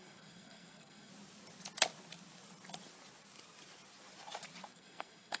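Handling noise from a portable cassette player being taken out of its carry case: one sharp click about one and a half seconds in, then several softer clicks and rustles near the end, over a faint steady hum.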